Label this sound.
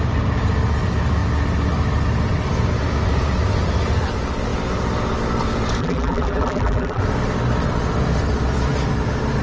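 boat engine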